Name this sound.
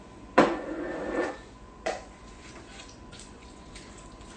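mixing bowl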